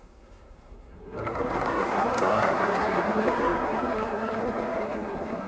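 Large wooden-clad sliding garage door rolling open along its track, a steady rolling rattle that starts about a second in and fades out near the end.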